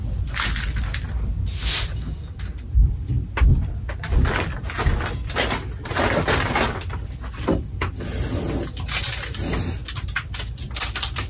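Short, hissy puffs of breath blowing small flakes off a palm onto an epoxy tabletop, several times, with two low knocks about two and a half and three and a half seconds in.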